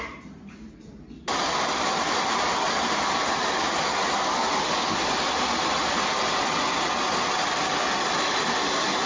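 Handheld hair dryer blowing steadily while drying long hair, a loud even rush of air and motor that starts abruptly about a second in.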